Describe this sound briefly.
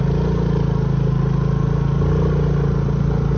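Motorcycle engine running steadily as the bike is ridden along.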